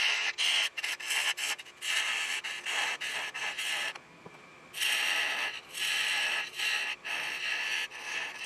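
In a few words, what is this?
lathe tool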